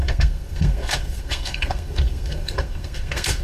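Irregular small metallic clicks and taps of a screwdriver prodding at the screw, washer and buffer inside an airsoft M4's buffer tube, with one sharper click about three seconds in.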